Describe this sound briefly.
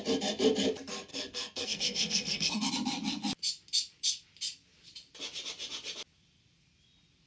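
Hand sanding a plywood saw handle.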